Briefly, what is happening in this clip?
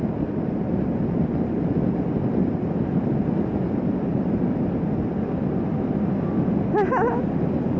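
Kawasaki Vulcan S 650 motorcycle running at highway speed, heard as a steady, heavy rush of wind and road rumble.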